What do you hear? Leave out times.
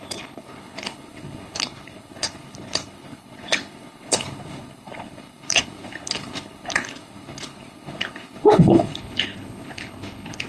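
Close mouth sounds of someone chewing steamed momos.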